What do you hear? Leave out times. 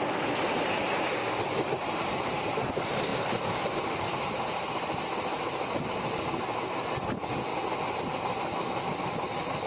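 A MEMU electric passenger train running at speed, heard from an open window: a steady rush of wheels on rail and wind with a few clicks from rail joints.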